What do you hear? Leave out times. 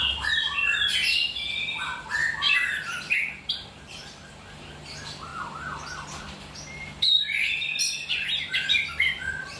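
A chestnut-capped thrush (anis kembang) singing in a cage: bursts of quick, varied whistled phrases with short pauses between them. The bird is singing freely just after its moult.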